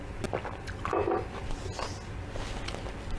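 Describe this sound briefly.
Close-up eating and drinking sounds.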